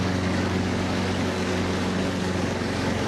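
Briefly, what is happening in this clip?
Lawn mower engine running steadily, a constant loud low hum.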